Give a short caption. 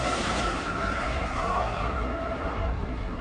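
A police car accelerating hard.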